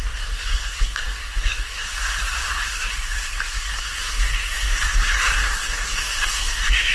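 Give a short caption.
Wind buffeting the camera's microphone during a downhill ski run, a gusty low rumble.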